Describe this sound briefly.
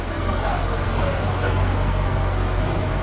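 Heavy diesel road-paving machinery running steadily with a low drone, with faint voices of workers in the background.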